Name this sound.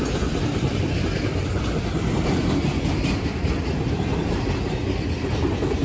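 freight train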